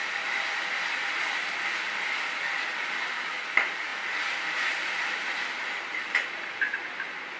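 Ground spice paste sizzling as it fries in oil in a stainless steel pan, with a steel ladle clinking against the pan a few times as it is stirred.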